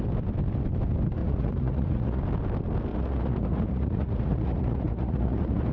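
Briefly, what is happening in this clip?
Loud, steady wind noise buffeting the camera's microphone in skydiving freefall, the air rushing past at freefall speed.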